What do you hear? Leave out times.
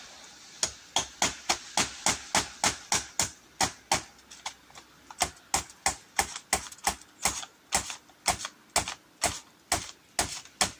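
Hammer driving nails into a wooden hut frame.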